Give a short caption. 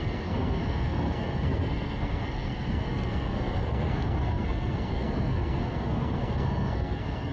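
Diesel engines of heavy construction machinery (a telehandler and mobile cranes) running steadily, with wind buffeting the microphone.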